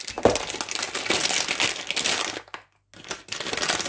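Plastic bag crinkling as it is handled. It stops briefly a little under three seconds in, then starts again.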